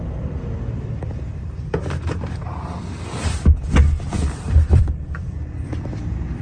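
Knocks and rustles of handling around a car's rear seat, with one sharp thump about halfway through, over a low steady hum in the cabin.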